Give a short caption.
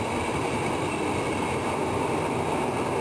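Trenitalia passenger coaches rolling past close by: a loud, steady rumble of steel wheels on the rails.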